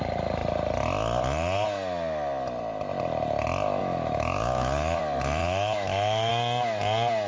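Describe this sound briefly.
A chainsaw-type saw engine runs hard.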